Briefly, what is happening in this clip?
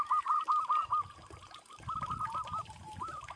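Zebra dove (perkutut) cooing.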